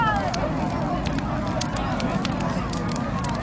South Stoke, Oxfordshire, UK - South Stoke Bonfire
A large crowd are drawn to the bonfire constructed as part of 'South Stoke Fireworks Spectacular'. Recorded using the built-in microphones on a Tascam DR-05.
Reading, Oxfordshire, UK, 6 November 2015, ~20:00